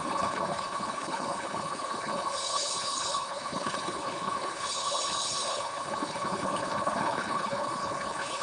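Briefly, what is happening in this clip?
Scuba diver breathing through a regulator underwater.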